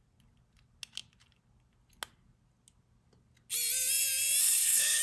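Electric precision screwdriver backing out a small screw from a watch's steel caseback. A few light clicks come first as the bit is seated in the screw head. About two-thirds of the way in the motor starts, with a steady whine that creeps slightly up in pitch.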